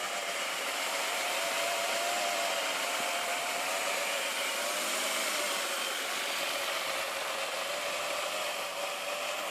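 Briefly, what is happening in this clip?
Mercedes-Benz C36 AMG's M104 3.6-litre straight-six running badly.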